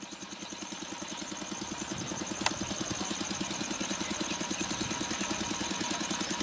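WAM4 electric locomotive hauling a passenger train as it approaches: a low pulsing hum, about ten beats a second, that fades in and grows steadily louder.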